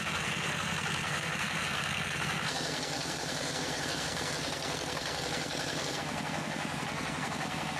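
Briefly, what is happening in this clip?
Converted tractor engine driving a belt-driven puffed-corn extruder, running steadily with a fast, even chugging.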